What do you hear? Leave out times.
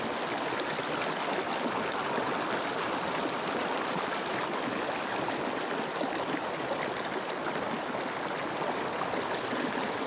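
A small rocky mountain stream running over stones: a steady, even rush of water.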